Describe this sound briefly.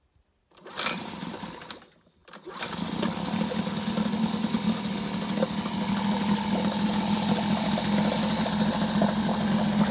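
Freshly rebuilt Mercury 3.3 hp two-stroke outboard pull-started with the choke on.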